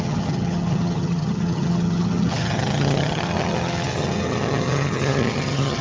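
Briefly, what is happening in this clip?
Race car engine running steadily at low revs.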